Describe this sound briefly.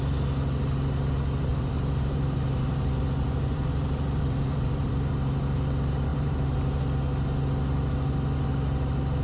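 Helicopter in flight: a steady drone of engine and rotors, a strong low hum with several steady tones above it.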